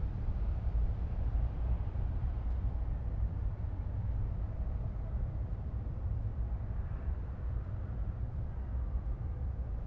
Berlin Bürknerstr., backyard window - distant Mayday demonstration drone
1st of May demonstration drone from afar
(Sony PCM D50, Primo EM172)
Berlin, Germany, 1 May 2017